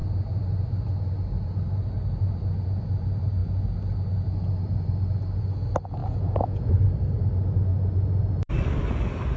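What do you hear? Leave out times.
Steady low road and engine noise inside a moving car's cabin.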